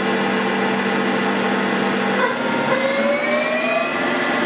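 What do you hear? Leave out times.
2001 Mazak Powermaster Universal CNC lathe's spindle drive running and turning its 24-inch chuck, a steady mechanical whine made of several tones.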